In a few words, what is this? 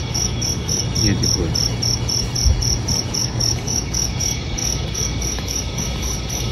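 cricket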